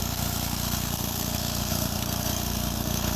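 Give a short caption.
Gas-engine pressure washer running steadily at about 3000 PSI, its small engine going under load while the jet from a 25-degree nozzle hisses against a motorhome's front panel, stripping off a clear protective film.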